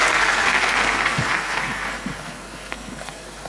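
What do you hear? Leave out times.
Audience applauding.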